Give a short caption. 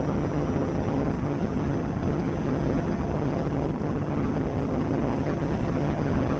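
Gas turbine of a 2000-plus horsepower 23-foot river racing jet boat running at speed: a loud, steady rush of turbine, water and wind noise, with a faint high whine that rises and falls slightly.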